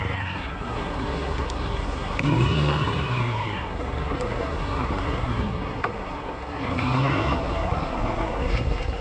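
Honda Shine 125's single-cylinder engine pulling the bike along, its revs rising and falling about two and a half seconds in and again about seven seconds in, over a steady rush of noise.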